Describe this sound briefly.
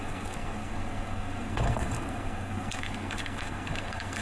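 Hot water poured from a gooseneck kettle into a paper instant-noodle cup, a steady trickling splash.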